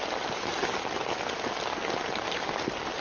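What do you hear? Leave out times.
Steady rain falling, an even hiss with many fine drop ticks scattered through it.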